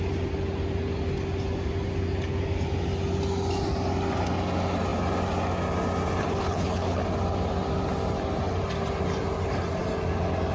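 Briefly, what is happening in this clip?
A steady low mechanical hum, like an engine running at idle, over constant outdoor background noise.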